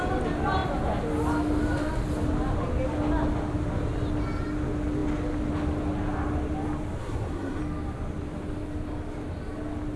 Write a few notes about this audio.
(binaural) going outside through the restaurant on the terrace and back inside. quite a few visitors having meals/coffee. place is busy. some heavy construction near the museum. (sony d50 + luhd pm01bin)